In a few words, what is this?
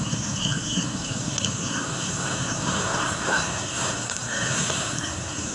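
insects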